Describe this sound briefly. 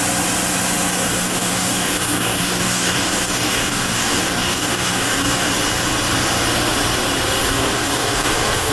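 Denver airport automated people-mover train running through its tunnel, heard from on board.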